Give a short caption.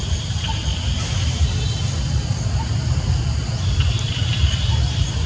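Outdoor insect ambience.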